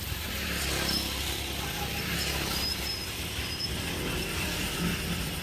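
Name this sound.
vehicle engine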